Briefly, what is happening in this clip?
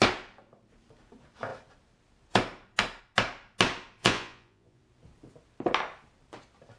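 Hardwood chair legs and stretchers being struck to seat them in their sockets during assembly: a series of sharp wooden knocks.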